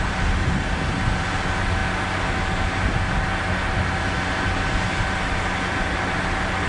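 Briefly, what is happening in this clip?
NS class 6400 diesel-electric shunting locomotive idling with a steady low hum and fixed humming tones.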